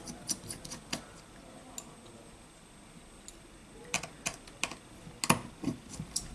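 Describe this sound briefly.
Small metal repair tools clicking and tapping against the parts of an opened iPhone XS Max, in scattered light clicks.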